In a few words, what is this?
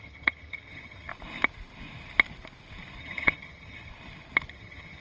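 winch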